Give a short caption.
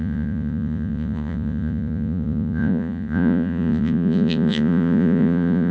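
Can-Am Outlander ATV engine running while riding on a dirt trail.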